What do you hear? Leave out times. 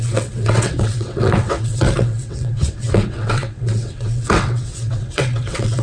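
Tarot cards and the pages of a small card guidebook being handled and flipped through: light papery rustles and soft clicks.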